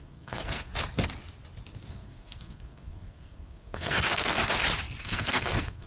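Dry pine needles, twigs and leaf litter rustling and crackling as a hand reaches into the forest floor to pick chanterelle mushrooms. There is a short patch about half a second in and a longer, louder one from about three and a half to five and a half seconds in.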